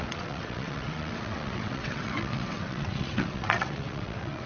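Wooden planks knocking against each other and the ground as they are picked up and laid down: a few sharp knocks, the loudest about three and a half seconds in, over a steady low background rumble.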